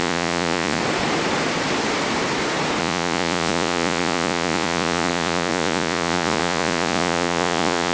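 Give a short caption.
Steady rush of ocean surf with wind on the microphone.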